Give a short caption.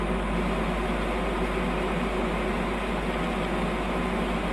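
Stationary EN64 Acatus electric multiple unit humming steadily: its fans and auxiliary equipment running while it stands at the platform, with several steady hum tones and no change in level.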